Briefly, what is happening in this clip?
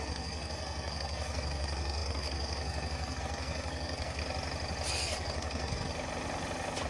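A few light clicks.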